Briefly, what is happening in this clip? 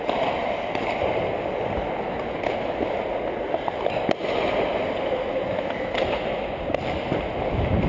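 Ice hockey skates carving and scraping on the ice, heard from a camera worn by the skater, with wind rumbling on its microphone and a few sharp knocks of the hockey stick.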